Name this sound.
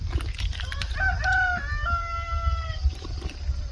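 rooster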